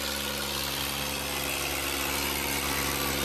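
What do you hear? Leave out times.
Massey Ferguson 8055 tractor's diesel engine running at a steady speed, with an even, unchanging pitch.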